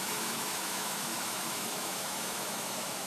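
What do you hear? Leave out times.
Water running from a two-handle chrome faucet into a porcelain sink bowl and drain.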